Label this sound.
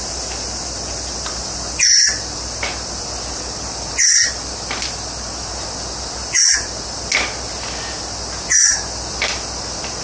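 spray can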